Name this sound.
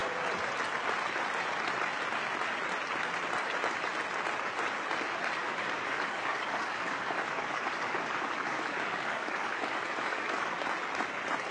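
applause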